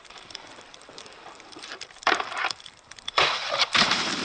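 A snowboard lands with a sharp thud about three seconds in, then slides across the snow with a steady scraping hiss. A brief scrape comes about a second before the landing.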